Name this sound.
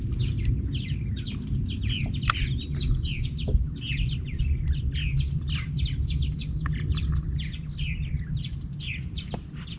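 bird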